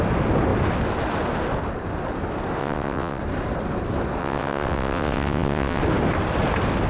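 Wind buffeting the microphone of a helmet-mounted action camera on a moving bicycle: a steady, rough noise with small swells.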